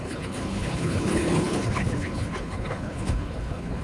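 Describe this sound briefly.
Hands rubbing and scrubbing a wet plastic car tail light assembly, with handling knocks as the housing is moved.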